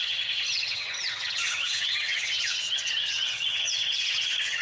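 A chorus of several birds chirping and twittering at once: many short, overlapping calls that sweep up and down in pitch.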